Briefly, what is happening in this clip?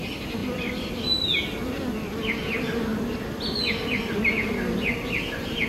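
Honey bees buzzing in a steady low hum as they forage among flowers. Small birds sing over it.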